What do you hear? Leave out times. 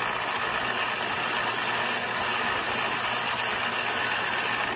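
Delta belt sander running steadily on an 80-grit silicon carbide belt.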